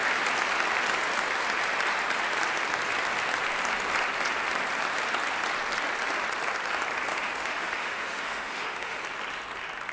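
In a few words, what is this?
applause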